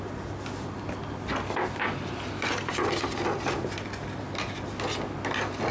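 Handling noise as a clear plastic sleeve is slid off a cardboard Blu-ray box: a string of plastic crinkles, rubs and sharp clicks, loudest about one and a half seconds in and again near the end.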